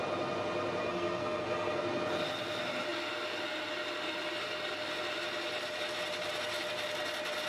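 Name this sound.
metal lathe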